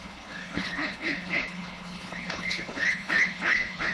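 A baby macaque crying in short repeated squeaky calls, about four a second, in two runs.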